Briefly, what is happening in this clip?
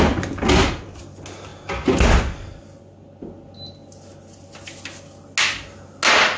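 Plastic ice bucket being pushed back into the freezer door of an American-style fridge freezer and the door shut.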